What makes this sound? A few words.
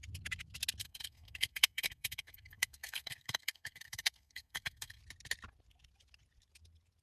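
split ring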